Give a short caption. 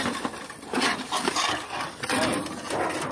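Cardboard and corrugated roofing sheets being dragged and lifted off a pile of debris.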